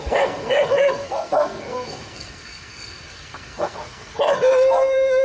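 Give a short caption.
Several stray dogs barking in bursts.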